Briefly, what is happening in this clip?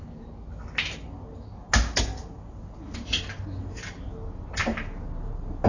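Eggs being cracked against the rim of a mixing bowl: a string of short, sharp knocks and taps.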